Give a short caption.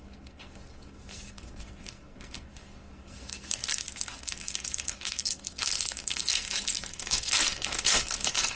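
Plastic wrapper of a trading-card pack being torn open and crinkled, in two bouts of crackling.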